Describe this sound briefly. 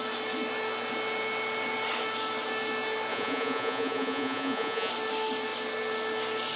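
PhlatPrinter MKII hobby CNC machine cutting foam sheet: the cutter spindle runs with a steady loud whine, while the stepper motors add shorter tones that start, stop and change pitch as the gantry moves along the cut paths.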